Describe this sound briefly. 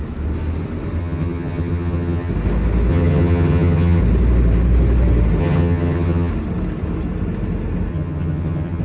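Scania N230UD double-decker bus's diesel engine and road noise heard from inside the cabin while driving.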